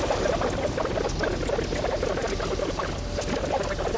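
Diesel freight locomotive running close by, a loud steady noise with no breaks.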